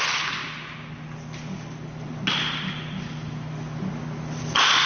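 A baseball bat striking pitched balls three times, a sharp crack each time that rings on briefly in a large hall.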